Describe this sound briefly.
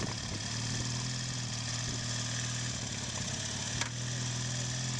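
1955 Triumph TRW 500cc side-valve parallel-twin motorcycle engine idling steadily through its single two-into-one exhaust, just after catching on a cold start.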